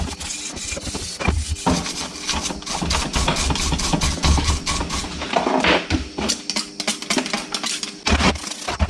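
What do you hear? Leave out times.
Hand brush scrubbing an aluminium motorcycle crankcase half in a tub of cleaning liquid: quick, repeated rubbing strokes, with an occasional sharper knock of the casing being handled.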